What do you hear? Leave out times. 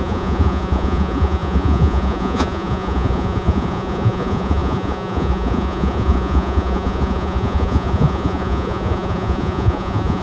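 Steady low hum of a nearby vehicle engine idling, with a few brief clicks.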